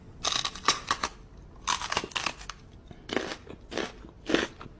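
A person making mouth and nibbling noises while playfully biting a dog's paw, in a series of short, noisy bursts.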